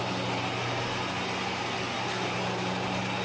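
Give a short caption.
Kenmore upright vacuum cleaner running steadily while pushed back and forth over carpet, its motor tone shifting with each stroke.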